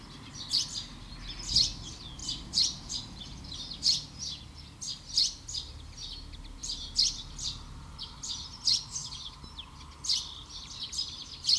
Neufchâteau, Belgique - Sparrows
A small village on the morning. Scoundrels sparrows singing and quietly, people waking up in the neighborhood.
Neufchâteau, Belgium, 9 June 2018, 08:05